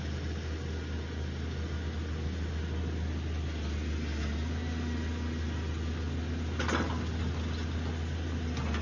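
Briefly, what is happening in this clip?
Radio-controlled toy CAT excavator working in sand: a steady motor hum with a whine that comes and goes as the boom and bucket move, and a couple of sharp clicks.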